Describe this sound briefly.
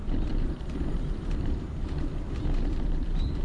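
Wind buffeting an action camera's microphone while riding a bicycle, mixed with tyres rolling on asphalt: a steady low rumble.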